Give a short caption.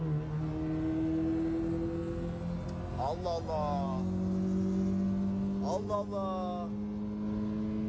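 A Honda car's engine, heard from inside the cabin, accelerating hard through the gears on the highway.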